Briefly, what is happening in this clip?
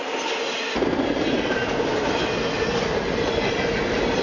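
Double-stack intermodal freight cars rolling past at speed: a steady rumble and hum of steel wheels on rail, with rapid clicking over rail joints and short, high wheel squeals.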